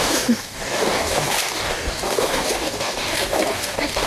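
Shallow stream water running, with light splashes and sloshes from people wading and reaching into the water with their hands to grab fish.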